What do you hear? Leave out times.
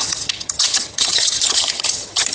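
A trading-card pack wrapper being torn open by hand and crinkled.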